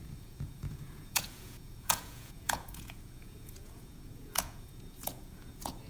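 Homemade white slime being poked and pressed with the fingers, giving about half a dozen sharp, wet clicks and pops at irregular intervals as air pockets in it burst.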